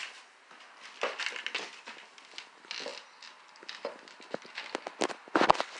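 Cat crunching dry kibble from a bowl: an irregular string of small crisp crunches and clicks, with a few louder knocks near the end.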